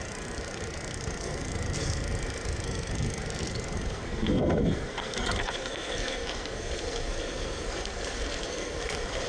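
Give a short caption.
Wind noise on the GoPro's microphone and road noise from a bicycle riding on wet asphalt.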